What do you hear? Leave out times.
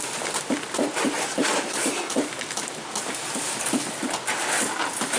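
A small cardboard box being handled and opened by hand: irregular clicks, knocks and scraping of cardboard, with a few louder knocks along the way.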